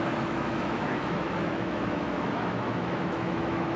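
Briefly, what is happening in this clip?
Steady hum with an even rushing, air-like noise inside a passenger railcar, the car's ventilation and onboard equipment running, with one steady tone held throughout.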